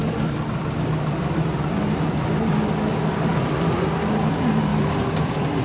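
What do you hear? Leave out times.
Jeep engine running steadily with rumbling road noise as it drives over a rough dirt mountain track, heard from inside the cabin.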